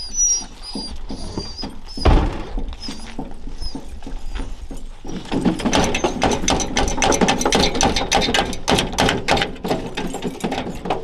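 Excited beagles whining, then barking and yelping rapidly and continuously from about halfway through. A single thump comes about one and a half seconds in.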